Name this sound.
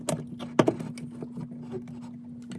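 plastic handling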